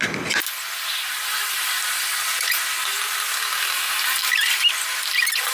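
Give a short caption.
Light clicks and taps of plastic mixing cups being handled and set down on a tabletop.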